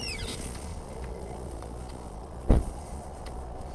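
An SUV's door shut with a single loud thump about two and a half seconds in, over a steady low outdoor rumble. A brief high whistle falls in pitch right at the start.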